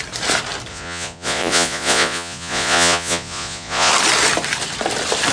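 Paper wrapping being crinkled and torn open by hand, in irregular rustling bursts, loudest about three and a half seconds in.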